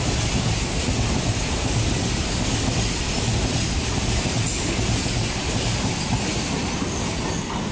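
Freight train of covered goods wagons rolling past close by, wheels clattering steadily over the rail joints. The sound eases a little near the end.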